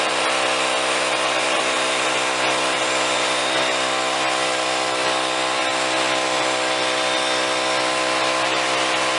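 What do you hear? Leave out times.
Woodland Mills portable band sawmill driven by a Kohler gasoline engine, running while the band blade saws through a log cant.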